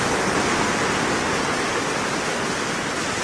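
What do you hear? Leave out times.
Sea surf washing on the shore.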